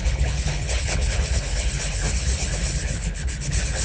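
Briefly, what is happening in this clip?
Faber-Castell Polychromos oil-based coloured pencil rubbing lightly on paper in small circles, a soft steady scratching. The paper is dusted with a powder blender, so the pencil lays colour down with barely any pressure.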